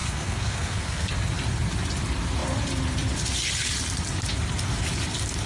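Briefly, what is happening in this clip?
Hail and rain falling steadily, with many sharp clicks of hailstones striking.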